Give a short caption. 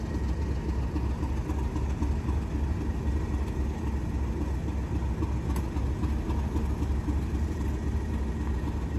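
Railway diesel engine running steadily at idle, a low even drone.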